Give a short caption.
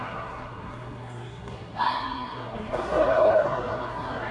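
Badminton rackets smacking a shuttlecock during a doubles rally, sharp hits at uneven intervals echoing in a large hall. Under them runs a murmur of voices from around the hall and a steady low hum.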